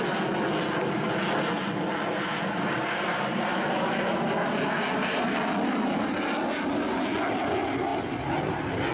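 F/A-18C Hornet's twin General Electric F404 turbofan engines running at high power as the fighter turns overhead: loud, steady jet noise with a slowly sweeping, shifting tone running through it.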